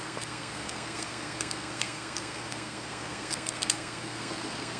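Light scattered clicks and ticks of a plastic pry tool against a thin metal shield plate as the plate is levered up off the iPad Air 2's connectors, with a quick cluster of clicks about three and a half seconds in, over a steady low hum.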